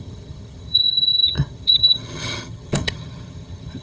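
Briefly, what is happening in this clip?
Handheld infrared thermometer beeping as it takes readings of a hot signal lens. There are two long high beeps, short groups of three beeps, and two runs of about six quick alarm beeps, with sharp trigger clicks in between.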